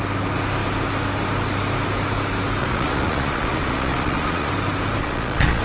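Steady low hum and hiss of room background noise, with a single sharp click shortly before the end.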